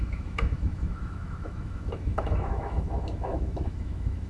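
A few light clicks and a short rattling scrape from a screwdriver and pliers tightening a small M3 screw and lock nut, over a steady low rumble.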